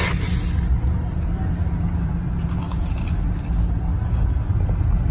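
Biting into and chewing a crisp fried churro: a short crisp crunch-like noise at the start, then faint crunching while chewing. Under it runs a steady low rumble inside a car.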